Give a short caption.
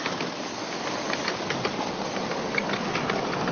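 A 1.5-scale live-steam Little Engines ALCO Northern running past with its train of riding cars. Its steam hisses.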